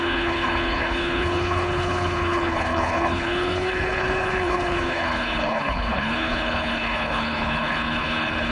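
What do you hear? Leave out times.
Race motorcycle's engine heard onboard at high revs, holding steady.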